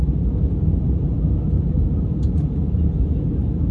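Steady low rumble of airliner cabin noise in flight: engine and airflow noise heard from inside the cabin. A couple of faint short ticks come about two and a half seconds in and near the end.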